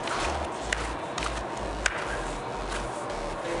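Playing cards being dealt onto a felt blackjack table, giving a few light, sharp clicks over steady room noise with a low hum.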